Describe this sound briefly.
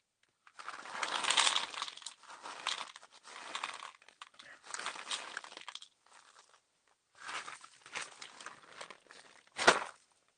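A bag of dry cat food crinkling as it is handled, in several separate bursts.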